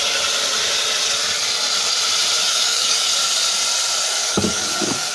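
Diced fresh tomatoes sizzling loudly and steadily as they hit hot coconut oil and cumin seeds in a small saucepan, easing a little near the end. Two short knocks about four and a half seconds in.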